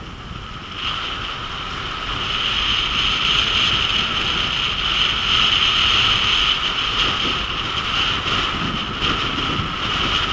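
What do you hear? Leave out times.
Wind rushing over an action camera worn by a skier heading downhill, with a steady whistling tone in it and the hiss of skis on packed snow. It grows louder as the skier picks up speed.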